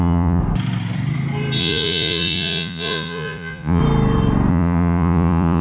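Aprilia RS 457's parallel-twin engine pulling away at low speed, its pitch rising as the bike accelerates in the second half. In the middle a vehicle horn sounds for about two seconds over a rush of noise.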